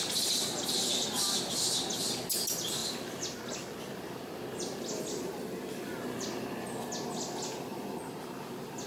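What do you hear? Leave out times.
Birds chirping in quick runs of sharp, high notes, several bursts over the first two-thirds and fainter after, over a faint outdoor background hiss.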